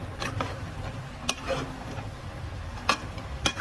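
A metal ladle scraping and knocking against a steel pot while chicken pieces are stirred, with several sharp clinks over a steady frying sizzle.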